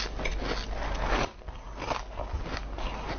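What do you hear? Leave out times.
Close-miked biting and chewing of packed shaved ice: dense, crisp crunching and crackling.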